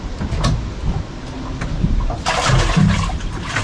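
Water splashing and sloshing for about a second and a half, beginning a little past the middle, with a sharp knock in the midst of it and a few lighter knocks before.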